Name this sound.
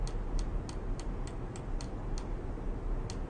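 clicks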